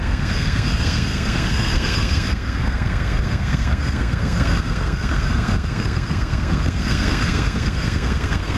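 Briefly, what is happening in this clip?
Freefall wind rushing over a wrist-mounted action camera's microphone: a loud, steady, rumbling buffet that does not let up.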